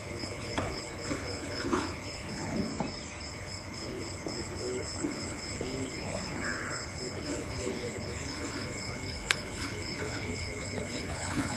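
Insects chirping in a steady, pulsing high trill, with one sharp click late on.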